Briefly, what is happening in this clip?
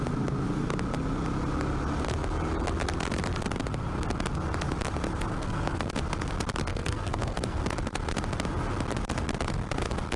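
2007 Yamaha Vixion's single-cylinder four-stroke engine pulling as the motorcycle accelerates.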